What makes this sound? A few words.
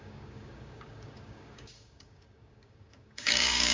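power tool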